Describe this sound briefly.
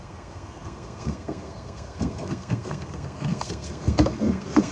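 PVC pipe and tee fittings being pushed straight onto glued stubs on a plastic 55-gallon drum: knocks, creaks and rubbing of plastic on plastic.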